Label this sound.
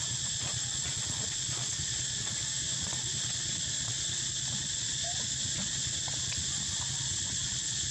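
insects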